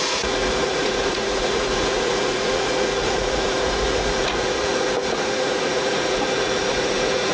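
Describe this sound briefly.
Steady turbine engine noise on an aircraft flight line.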